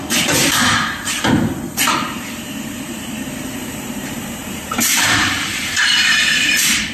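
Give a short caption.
Automatic diamond saw blade laser welding machine running: pneumatic cylinders and slides actuate in irregular strokes, each a short hiss of air and clunk, over a steady hum.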